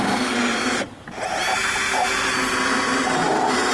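Cordless drill/driver running screws into a Jeep bumper to hold a light bar bracket. It whines steadily, stops briefly about a second in, then runs again for about three seconds.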